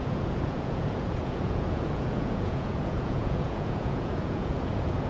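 Steady rush of river water running over rocks.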